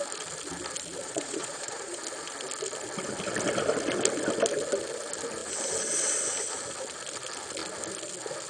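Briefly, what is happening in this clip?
Scuba diver breathing through a regulator underwater.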